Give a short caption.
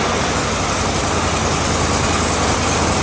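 Hustler Super Z zero-turn mower running steadily with its deck pulleys and blades turning.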